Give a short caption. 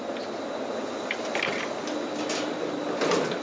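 KONE traction elevator car with its doors shut.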